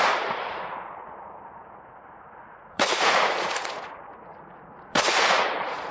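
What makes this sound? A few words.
pistol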